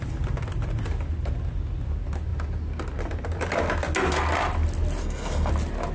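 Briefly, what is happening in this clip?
Clicks, taps and light rustling of a hair-clipper's cardboard box and plastic tray being opened and handled.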